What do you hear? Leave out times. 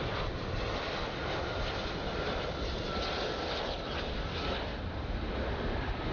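Jet engines of a Boeing 757 airliner on landing approach, Rolls-Royce RB211 turbofans, running as the plane passes.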